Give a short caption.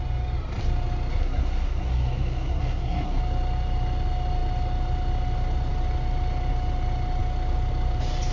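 Mercedes-Benz O-500MA articulated bus's diesel engine running with a holed exhaust, a steady low rumble.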